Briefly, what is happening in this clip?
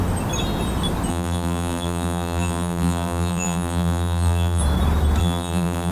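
Many small Japanese iron wind bells on thin metal rods tinkling in a light breeze: scattered, overlapping high pings.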